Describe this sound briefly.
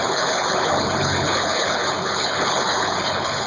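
Diamond trommel running, its steel screen drum turning with a steady mechanical rattle and hum.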